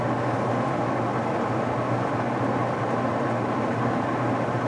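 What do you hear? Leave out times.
Steady low mechanical hum that does not change, with a few faint light ticks scattered through it.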